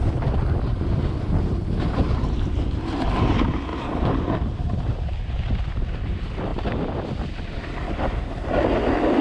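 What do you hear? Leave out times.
Wind rushing over the microphone during a ski run.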